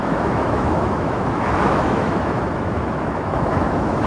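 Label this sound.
ocean waves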